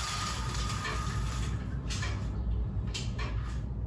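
A horizontal window blind being raised by its cord, the slats and cord rustling in a few short pulls: one at the start, another about two seconds in, and another about three seconds in.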